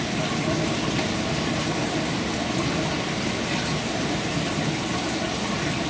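Steady running water in an aquaponics system: a continuous, even trickling rush with no breaks.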